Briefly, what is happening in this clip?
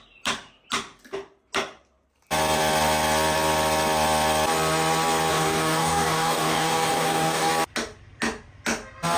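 Petrol chainsaw cutting into a teak root stump.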